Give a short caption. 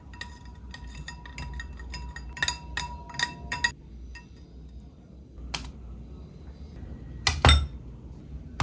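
Tabletop handling sounds: a few sharp clicks and a plop as small lids and containers are handled.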